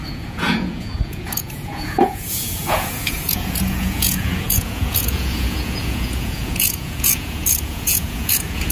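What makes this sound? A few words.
hand tools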